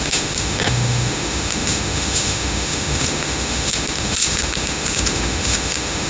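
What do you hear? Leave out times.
Clear plastic piping bags crinkling as they are handled and snipped open with scissors.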